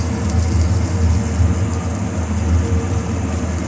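Grated-potato and buckwheat-flour chilla frying in a lightly oiled nonstick pan: a steady soft sizzle over a constant low hum.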